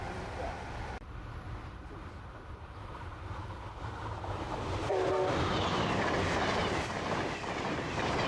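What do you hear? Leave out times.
Amtrak passenger trains passing at speed on the electrified Northeast Corridor: a loud rush of wheels on rail and wind as a train goes by and fades away. Later a short train horn blast sounds and another train of passenger coaches rushes past close by.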